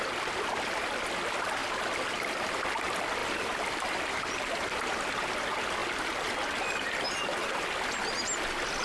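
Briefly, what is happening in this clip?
Steady rush of a flowing stream.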